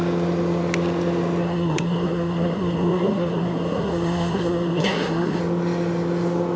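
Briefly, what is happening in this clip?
Steady, unchanging drone of a motorboat engine running at constant speed.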